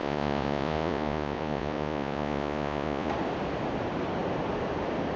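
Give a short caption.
Steady rush of the Seti River's whitewater churning through a narrow rock gorge.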